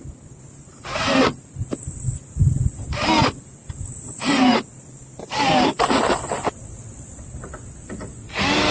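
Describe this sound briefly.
Cordless drill driving screws into the wooden planks of a well cover.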